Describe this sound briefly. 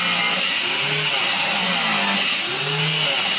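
Angle grinder in a cut-off stand, its abrasive disc cutting through a steel bolt: a loud grinding hiss over the motor's whine.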